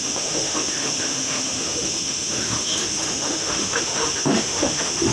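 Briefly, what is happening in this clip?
Dogs panting and moving about.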